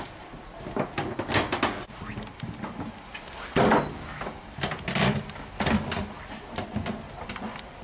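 Footsteps and knocks on a wooden plank floor in a narrow metal-walled corridor: irregular thuds and clatters, the loudest about three and a half seconds in.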